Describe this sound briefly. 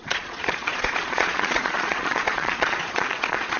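Applause: many hands clapping together.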